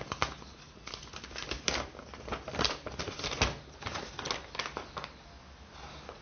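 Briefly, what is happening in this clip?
Paper rustling and crinkling as a folded instruction sheet is opened out and handled.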